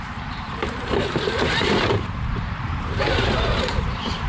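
Redcat Gen8 RC rock crawler clambering over logs: a few sharp knocks about a second in, then two bursts of scraping as its tyres and chassis grind on the wood.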